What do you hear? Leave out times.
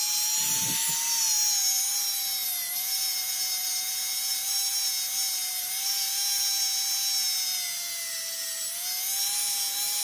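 Handheld rotary tool with a small wire wheel running at a steady high whine while polishing the bare metal of a diecast toy car body.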